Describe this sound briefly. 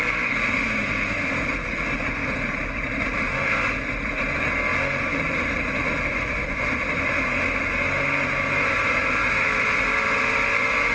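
Dirt-track race car's engine heard from inside the cockpit, running hard and loud; its pitch rises several times as it accelerates out of the turns and drops back as it lifts for the next corner.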